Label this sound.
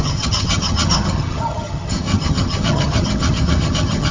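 knife sharpening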